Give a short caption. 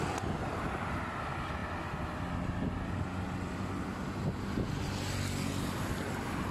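Road traffic: cars and other vehicles driving past on a multi-lane road, steady tyre and engine noise.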